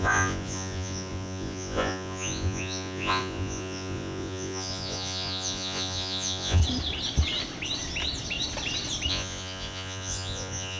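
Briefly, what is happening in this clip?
Garden ambience.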